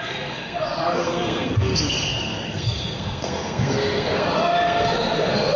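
A basketball bouncing on a hardwood gym floor, one clear thump about one and a half seconds in, under faint background voices echoing in a large hall.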